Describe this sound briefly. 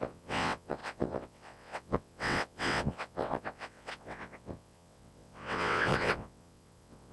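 2x4 wooden boards being shifted and fitted on a workbench: irregular scrapes and knocks of wood on wood and on the bench top.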